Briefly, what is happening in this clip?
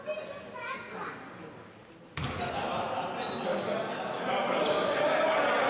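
A basketball bounced on a hardwood court in a large, echoing sports hall, among players' voices.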